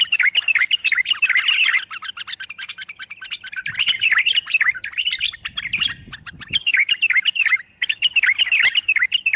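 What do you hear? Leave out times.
White-eared bulbul singing: long runs of rapid chirps and warbled phrases, broken by several short pauses.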